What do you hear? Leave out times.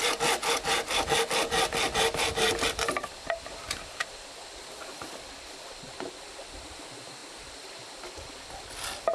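A hand saw cutting through wood in quick, even back-and-forth strokes.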